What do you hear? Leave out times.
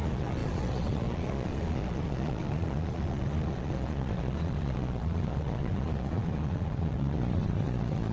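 Busy street traffic, with cars, motorbikes and heavier vehicles running close by, making a steady loud rumble.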